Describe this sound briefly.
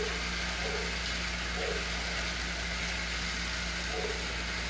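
Battery-powered Thomas TrackMaster toy engines running around plastic track: a steady whirring rattle of small motors and wheels.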